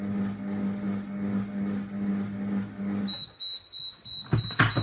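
Monsieur Cuisine cooking food processor's mixing motor humming steadily on low speed while heating, stopping about three seconds in. Then a quick run of high beeps, the machine's end-of-program signal, with a couple of knocks as the lid is handled.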